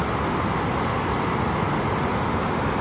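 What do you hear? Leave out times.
Mountain stream of milky glacial meltwater rushing over a stony bed: a steady, continuous rush of water.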